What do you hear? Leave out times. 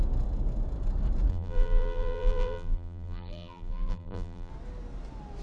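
Car interior road and engine rumble heard through a dashcam.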